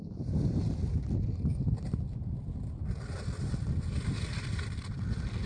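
Wind buffeting the microphone: a steady low rumble that turns brighter and hissier about halfway through.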